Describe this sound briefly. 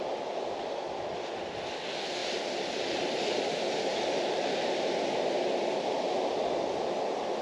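Rough sea surf breaking and washing up a sand-and-pebble beach.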